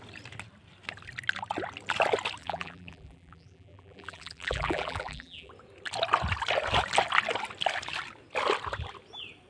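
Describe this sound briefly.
A hand splashing and sloshing through shallow stream water among rocks, feeling under the stones for fish.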